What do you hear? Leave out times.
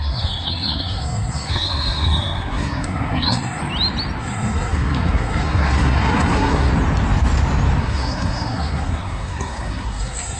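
Small birds chirping and calling in short bursts over a low steady outdoor rumble.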